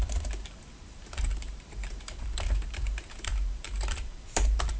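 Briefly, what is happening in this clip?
Typing on a computer keyboard: a run of irregular key clicks with dull low thuds beneath them.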